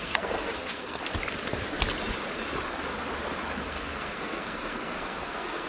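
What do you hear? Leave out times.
Steady rush of a rain-swollen creek flowing past.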